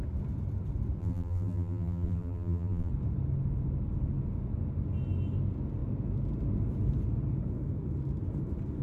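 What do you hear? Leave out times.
Steady low engine and road rumble heard from inside a moving car's cabin.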